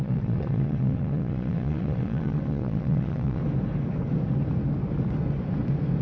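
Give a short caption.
A car driving on a rain-wet street, heard from inside the cabin: steady engine and road noise.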